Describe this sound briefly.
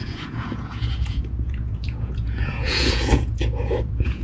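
A person eating instant cup ramen with chopsticks.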